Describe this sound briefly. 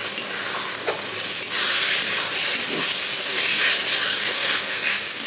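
Chopped tomatoes, onions and ginger-garlic paste sizzling in hot oil in a metal kadhai, stirred and scraped with a metal spatula.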